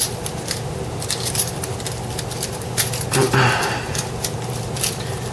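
Balisong (butterfly knife) being flipped through rollovers: a string of light, irregular metallic clicks as the swinging handles knock against the blade. There is a short rustle about three seconds in.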